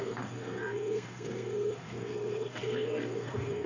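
Domestic pigeon cooing: a run of about seven short, low coos in a row.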